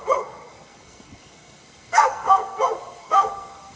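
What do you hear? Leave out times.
Dog barking: a single bark.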